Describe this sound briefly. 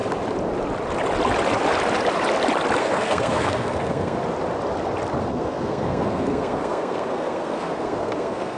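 Steady rush of churning river water below a low dam.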